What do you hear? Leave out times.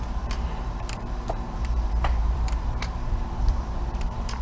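Balisong (butterfly knife) being flipped.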